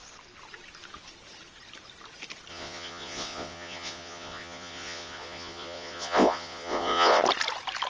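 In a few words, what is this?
water splashing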